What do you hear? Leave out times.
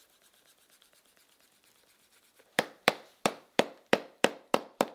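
A brush stroking across a leather shoe sole.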